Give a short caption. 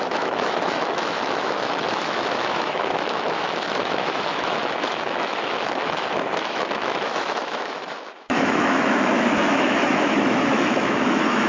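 Boeing 777-300ER's GE90 jet engines running at taxi power: a steady rushing hiss with a faint whine.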